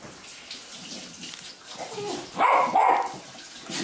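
Golden retriever puppies, about eight weeks old, barking with impatience for their food: two sharp yaps in quick succession about two and a half seconds in, after a quieter stretch, and a smaller one near the end.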